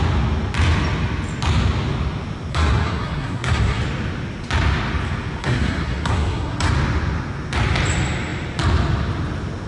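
A basketball dribbled on a hardwood gym floor, about one bounce a second, each bounce echoing through the large hall.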